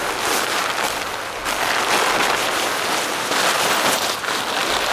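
Rustling of a Gore Windstopper down sleeping bag's shell fabric, swelling and fading as the bag is handled and pushed into a tent, with a couple of short clicks.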